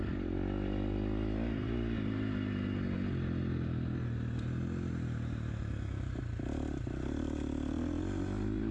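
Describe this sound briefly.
Motocross bike's engine under way on a dirt track, revving up and backing off again and again.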